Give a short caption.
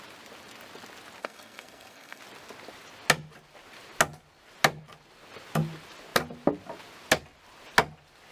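A steady hiss of background noise.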